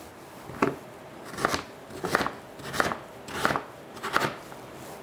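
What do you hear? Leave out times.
Chef's knife slicing peeled sweet potatoes into fries on a plastic cutting board: a series of sharp knife strokes hitting the board, in runs of several cuts with short pauses between.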